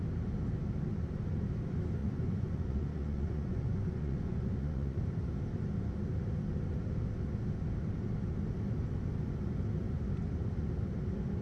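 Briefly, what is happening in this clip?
Boeing 787-10 cabin noise heard from a window seat on approach: a steady, even rumble of the jet engines and airflow, without change.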